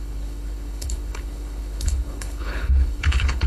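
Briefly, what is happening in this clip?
Computer keyboard keys and mouse buttons clicking every so often.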